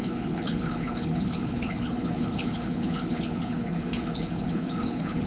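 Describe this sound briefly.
Water dripping in light, irregular ticks over a steady low hum.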